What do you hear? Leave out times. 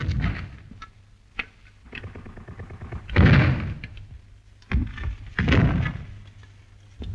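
Battle noise on an old film soundtrack: irregular rifle shots and shell bursts.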